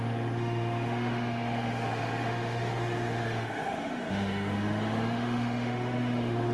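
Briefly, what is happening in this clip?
Mercedes-Benz Unimog diesel engine running steadily under load.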